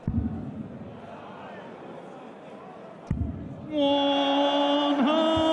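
Two steel-tip darts thud into the dartboard about three seconds apart over a low arena murmur. From about three and a half seconds in, a loud, long held voice comes in, steady in pitch: the drawn-out score call of the darts caller.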